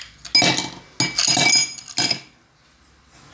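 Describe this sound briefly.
Drinking glasses clinking.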